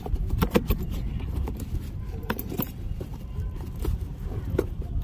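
Packaging being opened by hand: irregular crinkles, scrapes and clicks of paper and plastic as a plaque is pulled out of its box and wrapping.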